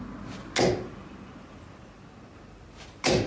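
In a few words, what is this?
dart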